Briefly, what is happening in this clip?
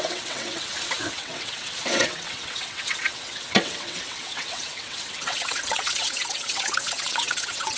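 Dry straw rustling and crackling as it is heaped onto hot embers to make smoke, with scattered clicks and knocks over a steady hiss.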